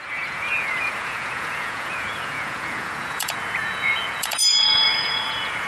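Rural outdoor ambience: a steady background hiss with birds chirping. Two short clicks come a little past halfway, then a few more clicks and a metallic ding that rings out and fades over about a second.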